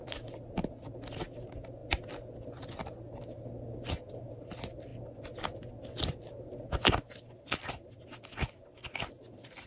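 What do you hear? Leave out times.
Glossy slime being pressed, stretched and folded by hand, giving off many sharp, irregular clicks and pops, a few much louder than the rest.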